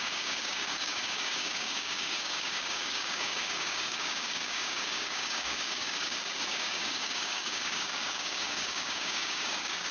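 Marinated pork belly sizzling steadily in a frying pan on a portable gas burner.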